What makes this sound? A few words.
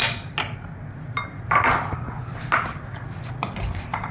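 spoon and dish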